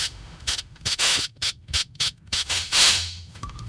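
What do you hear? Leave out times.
Aerosol carburetor cleaner hissing out of the can's straw into a Rochester two-barrel carburetor in about ten short bursts, the last one longest and loudest. It is cleaning out the carburetor's clogged idle circuit.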